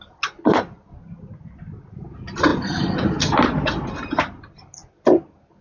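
Hands handling cables inside a PC case: a few small sharp clicks, then a couple of seconds of soft rustling and tapping about midway, and one more click near the end.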